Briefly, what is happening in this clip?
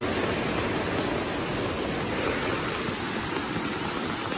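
Fast-flowing floodwater rushing, a steady noise on a phone microphone.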